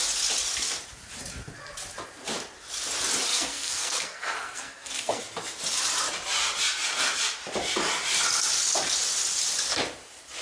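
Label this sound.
drywall tool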